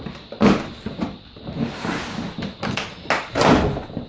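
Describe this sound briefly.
Knife slicing through packing tape on a cardboard box, with cardboard scraping and rustling as the flaps are worked open, in irregular rasping strokes.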